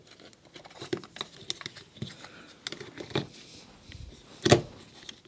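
Small clicks and rustles of wires and plastic parts being pressed by hand into the open plastic housing of a Makita cordless heat gun, with one louder knock about four and a half seconds in.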